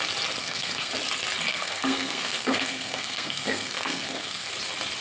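Sliced onions and onion paste frying in hot oil in a non-stick kadai, sizzling steadily, while a wooden spatula stirs them with repeated scraping strokes against the pan.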